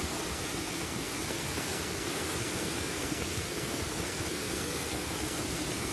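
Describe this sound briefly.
River in flood rushing past, a loud, steady roar of fast water with no break.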